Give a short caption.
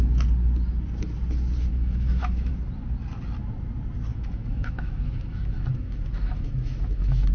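CCS1 (DC Combo) charging plug and Tesla CCS1 adapter being handled, giving a series of sharp plastic clicks and knocks as they are fitted together and pushed into a Tesla's charge port.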